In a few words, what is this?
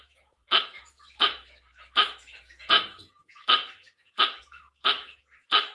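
squirrel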